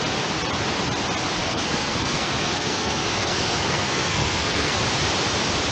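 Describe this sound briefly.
Steady rush of a waterfall and its creek, growing gradually louder as the trail nears the falls.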